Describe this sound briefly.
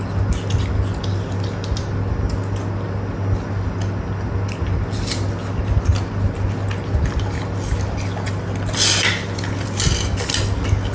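Young monkeys eating apple pieces: scattered crisp bites and small clicks of chewing and handling.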